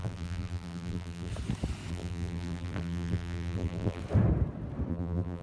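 Storm wind buffeting the microphone with rain, a steady low rumble broken by many short hits, and one louder low thump about four and a half seconds in.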